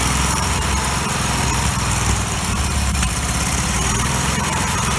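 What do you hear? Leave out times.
1990 Murray lawn tractor's twin-cylinder engine running steadily but unevenly.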